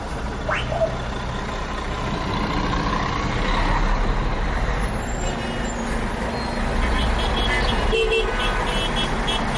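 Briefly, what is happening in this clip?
Road and engine noise heard from inside a car crawling through dense city traffic.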